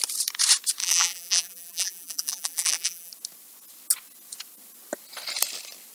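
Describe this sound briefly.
Pages of a Bible being leafed through.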